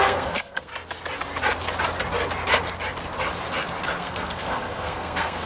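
A large black dog gives a short whine at the start, then pants while jumping up at a person, with a few sharp clicks about half a second in and faint rustling.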